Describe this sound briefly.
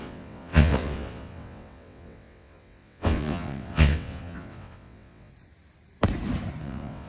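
Aerial firework shells exploding in a display.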